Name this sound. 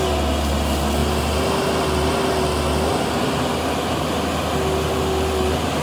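diesel engine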